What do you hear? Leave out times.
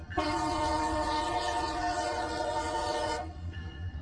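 Union Pacific diesel locomotive's multi-tone air horn sounding three long blasts for a road grade crossing. After the horn, the locomotives' diesel engines rumble and the wheels roll as they pass close by.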